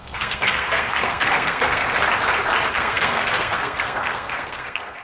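Audience applauding: many hands clapping, starting about half a second in and fading away near the end.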